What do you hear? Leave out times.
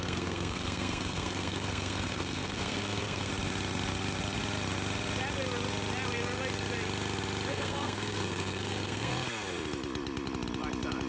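45cc two-stroke petrol chainsaw catching on a pull of the starter cord and running at a fast idle.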